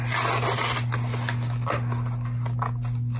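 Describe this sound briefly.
Foil Yu-Gi-Oh booster pack wrapper being picked at and torn by hand: a series of short, uneven crinkling tears and small clicks as a tiny piece comes off.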